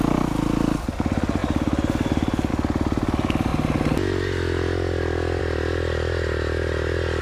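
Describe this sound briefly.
Dirt bike engine running on the trail, its pitch rising and falling with the throttle, with some clatter and scraping.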